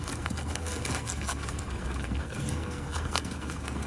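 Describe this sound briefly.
Several guinea pigs crunching and chewing raw broccoli, a dense patter of small bites.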